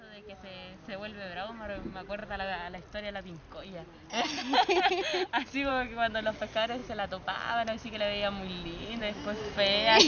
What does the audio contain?
Speech > Solo speech
LA HISTORIA DE LA PINCOYA TERRAPOLIS
Vocal sound of a woman explaining a exert of the Chilean legend of 'Pincoya', a woman coming from the sea. Recorded in Quintero, province of Valparaiso.
legend, Chile, America, pincoya, Vaparaiso, field, South, recording